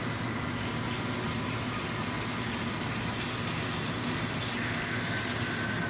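HAAS VM-3HE vertical machining center milling a metal block, the spindle and end mill cutting steadily under a hissing, splashing coolant spray. About four and a half seconds in, a high steady whine joins the cut.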